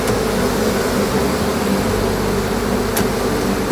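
Honey bees buzzing steadily around an open hive, with a light click about three seconds in.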